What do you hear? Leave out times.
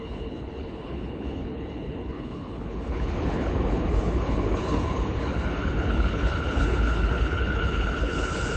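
New York City subway trains: a train pulls out of the station with a rumble and a steady high-pitched wheel squeal that fade as it runs off into the tunnel.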